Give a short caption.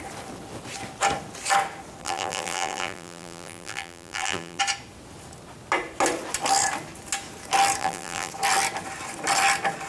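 Ratchet wrench with a 13 mm socket backing off the exhaust flange nuts on a flex pipe: short bursts of ratcheting clicks, one after another.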